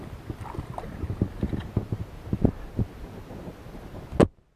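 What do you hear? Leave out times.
Handling noise as an angler brings a small hooked fish aboard a bass boat and grips it.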